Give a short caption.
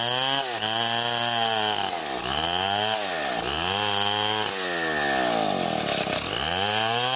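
Two-stroke gasoline chainsaw ripping a plank lengthwise along the grain.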